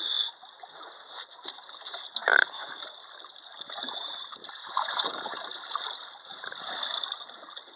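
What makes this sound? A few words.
water lapping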